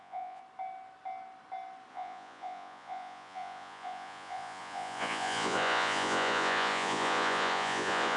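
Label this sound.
train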